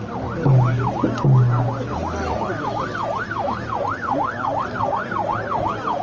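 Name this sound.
wail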